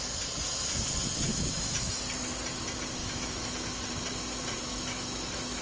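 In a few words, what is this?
air hiss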